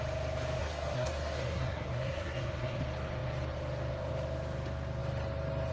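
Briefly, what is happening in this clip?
Biscuit-forming machine with engraved moulding rollers running: a steady motor hum with a constant mid-pitched whine.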